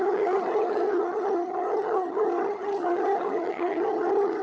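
A pack of French hunting hounds baying and howling together in a continuous, many-voiced chorus. It is the clamour of the pack at feeding time.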